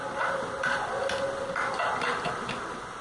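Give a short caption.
Irregular sharp clicks and taps, about eight of them unevenly spaced, over a faint steady hum.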